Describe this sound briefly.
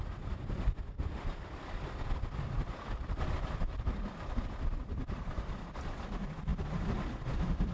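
Wind buffeting the microphone: an uneven, gusty rumble with brief lulls.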